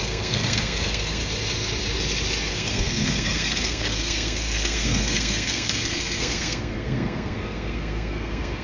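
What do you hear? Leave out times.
Stick (MMA) welding arc from a NEOMIG 180 A inverter welder burning at maximum current, about 186 amps: a steady crackling hiss over a low hum.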